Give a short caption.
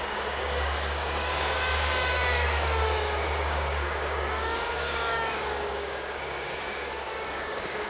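Small electric RC plane's motor and propeller whining in flight, the pitch sliding up and down as it flies past and changes throttle.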